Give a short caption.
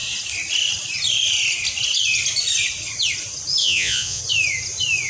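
Myna birds calling in bouts of falling whistles and rapid clicking rattles.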